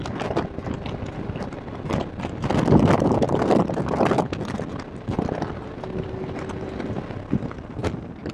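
In-cabin recording of a Porsche 991.2 GT3 at full throttle in fifth gear, its 4.0-litre flat-six heard only as a faint steady tone under a constant clatter of clicks and knocks. The clatter is the bad audio of a badly placed microphone.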